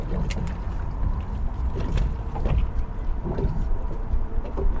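Water lapping against the hull of a small boat, over a steady low rumble, with a few sharp clicks.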